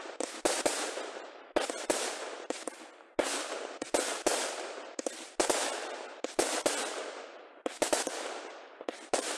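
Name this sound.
fireworks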